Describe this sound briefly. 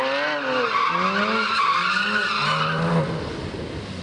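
Porsche Cayman GT4's flat-six engine revving up and down in quick repeated swells as the tyres squeal through a donut drift.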